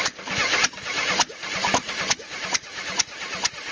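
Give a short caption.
A heavy corded power drill cranks a bare Volkswagen four-cylinder engine over by its crankshaft.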